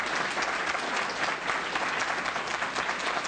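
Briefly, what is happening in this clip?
Audience applauding.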